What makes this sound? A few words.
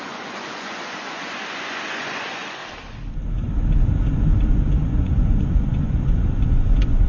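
car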